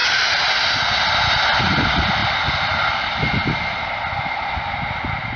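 Passenger train's coaches rolling past at speed and away down the line: a steady rushing of wheels on rail that fades slowly as the train recedes.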